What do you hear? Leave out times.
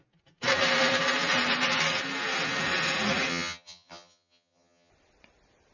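Handheld rotary tool with a thin cut-off disc cutting into a deer antler, in two runs.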